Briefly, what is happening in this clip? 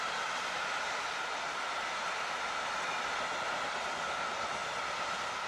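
Electric freight train passing close by.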